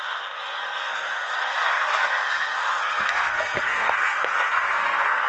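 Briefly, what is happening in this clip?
Snowbirds' CT-114 Tutor jets flying low in formation.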